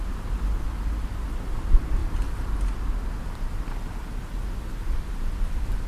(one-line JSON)
{"title": "Erfurt, Stadion Ost, Erfurt, Germany - Erfurt, Stadion Ost Tram stop ambience", "date": "2020-07-27 18:15:00", "description": "soft, sharp, and fast movements, gentle winds.\nRecording gear: LOM MikroUsi Pro, Zoom F4 Field Recorder.", "latitude": "50.96", "longitude": "11.04", "altitude": "218", "timezone": "Europe/Berlin"}